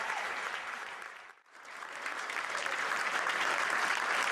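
Audience applauding, with a shout from the crowd near the start. The applause fades almost to nothing about one and a half seconds in, then swells back up to full strength.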